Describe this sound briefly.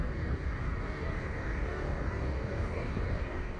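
Honda CRF250L single-cylinder motorcycle engine running under way.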